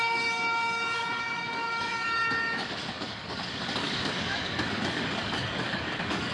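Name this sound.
train horn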